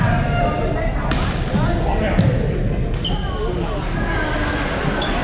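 Echoing sports-hall hubbub of overlapping voices, with several sharp racket strikes on shuttlecocks about every two seconds during badminton rallies.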